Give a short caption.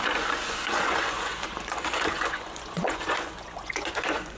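Red-hot pack-carburised steel parts quenched in a bucket of brine.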